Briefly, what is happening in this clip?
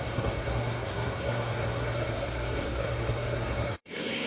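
Steady drone of workshop machinery and ventilation.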